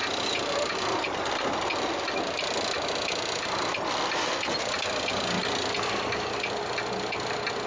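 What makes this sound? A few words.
turn signal flasher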